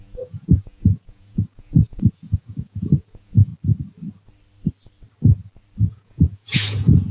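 Muffled keyboard typing heard over a call line: irregular low taps, several a second, over a faint steady hum, with a brief hiss near the end.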